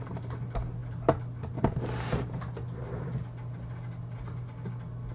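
A few faint clicks and knocks, with a short rustle, from plugging a Logitech wireless headset's USB receiver into the computer. A steady low electrical hum runs underneath.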